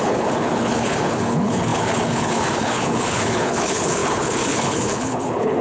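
N700 series Shinkansen train moving slowly alongside the platform: a steady rolling rumble with a low electric hum and a couple of brief whines.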